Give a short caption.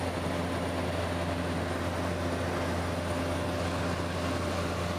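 Cessna 208 Caravan's PT6A turboprop engine and propeller heard from inside the cockpit, a steady loud drone. It holds a strong low hum and several steady tones that don't change in pitch or level.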